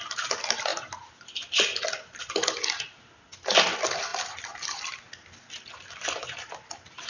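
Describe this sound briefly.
Water sloshing and splashing in a stainless steel basin as a block of clay soil is dunked and worked by hand, in irregular bursts.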